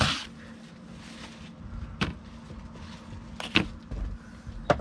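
Handling noise: several light knocks and clicks as a glass jar and a paintbrush are set down on cardboard, over a faint steady hum.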